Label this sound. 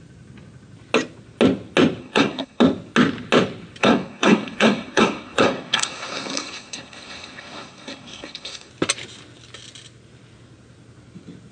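hammer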